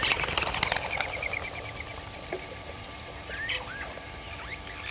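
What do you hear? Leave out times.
Wild birds calling.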